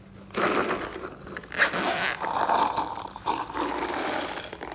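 Zipper on a silicone pencil case being pulled open, then small plastic beads rattling out of it and pattering onto glitter-covered slime. It starts about half a second in as an uneven rasping noise.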